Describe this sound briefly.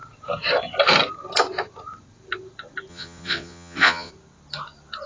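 Clicks and knocks of a Philips hand mixer's small electric motor being handled and lifted out of its opened housing.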